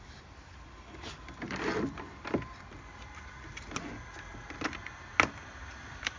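Datapath QCT portable satellite terminal starting up: a brief whirr about one and a half seconds in, then a string of sharp clicks and a faint steady whine.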